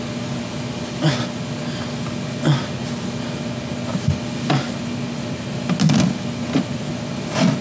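A series of short knocks and bumps from a phone and a hard plastic case being handled and set in place, about seven in all, the loudest about six seconds in, over a steady low hum.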